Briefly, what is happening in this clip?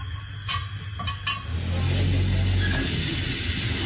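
Truck tyre-changing work: scattered metallic clanks and knocks of tools and wheel parts over a low steady hum.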